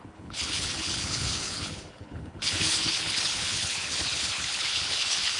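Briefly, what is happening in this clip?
Garden hose spray nozzle hissing as it jets water onto a straw bale, turned on and off in three spells.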